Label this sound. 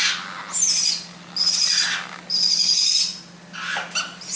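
bird chicks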